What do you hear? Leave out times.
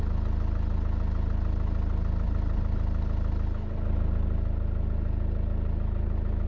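A vehicle engine running steadily with a loud low drone.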